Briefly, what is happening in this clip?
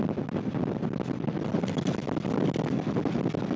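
Car driving along a road, heard from the moving car.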